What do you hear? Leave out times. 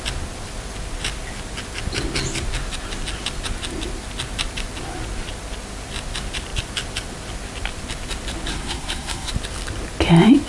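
A felting needle stabbing again and again into wool, giving faint, irregular crisp pokes and ticks.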